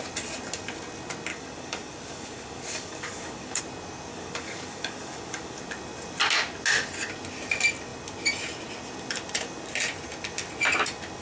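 Light clicks and scraping, then sharp plastic snaps, as a small screwdriver pries apart the plastic housing of a Frigidaire refrigerator timer. The loudest group of snaps comes a little past halfway, with a few more near the end.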